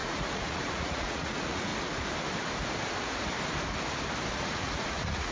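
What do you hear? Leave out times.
Steady hiss of rushing water from a rocky stream and waterfall, even and unbroken.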